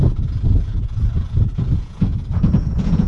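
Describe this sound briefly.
Cabin-top sailboat winch working as the mainsail is hoisted.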